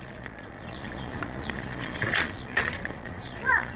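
Wheels rolling over hard pavement, a steady rumble with two sharp knocks a little over halfway through. A brief voice sound comes near the end.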